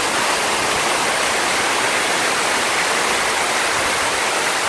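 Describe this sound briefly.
Steady rushing noise of a waterfall's falling water.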